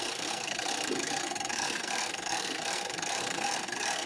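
A motor running steadily with a fast, even rattle, starting abruptly just before and holding at one level throughout.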